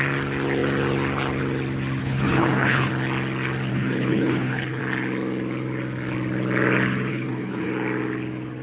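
Supermarine Spitfire's V12 piston engine running steadily in a low fly-past. The sound swells and fades several times, and the pitch slides down as the aircraft passes.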